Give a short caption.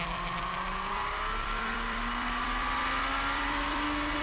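Onboard sound of a motorcycle engine at speed on a race track, its pitch falling and rising several times with throttle and gears.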